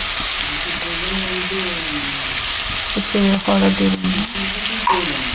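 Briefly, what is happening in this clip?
Cubed potatoes sizzling as they fry in hot oil in a kadai.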